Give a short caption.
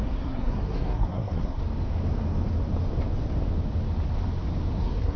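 Steady low rumble of a vehicle moving along a paved road, heard from on board.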